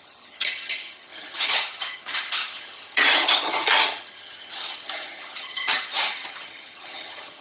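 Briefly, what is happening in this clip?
Metal clinking and clanking at irregular intervals, in short clusters: steel hand tools and locking pliers being handled against a sheet-steel windmill wheel.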